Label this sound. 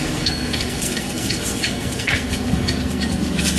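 dog claws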